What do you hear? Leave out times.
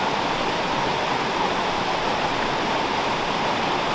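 Mountain stream running over rocks and small cascades.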